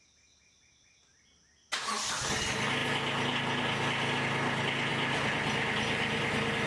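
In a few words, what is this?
tractor engine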